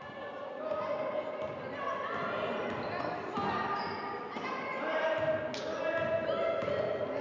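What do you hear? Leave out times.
A basketball bouncing and players moving on a hardwood gym floor, with voices calling out across the echoing gym.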